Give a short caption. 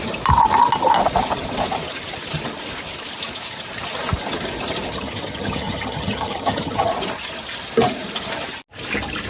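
Water trickling and splashing steadily.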